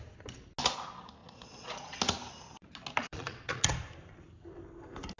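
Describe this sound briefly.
Fingerboard (a miniature finger skateboard) popping, landing and rolling on a wooden tabletop and small ramps: a dozen or so sharp, irregular clacks with softer wheel rolling in between.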